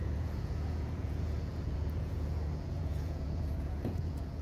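Boat's engine running with a steady low drone, and a single sharp knock about four seconds in.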